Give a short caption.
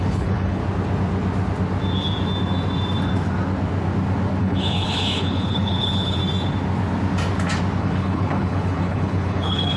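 Steady low mechanical hum of a motor, with a few sharp clicks and brief high squeaks over it, as a knife cuts raw chicken on a plastic cutting board.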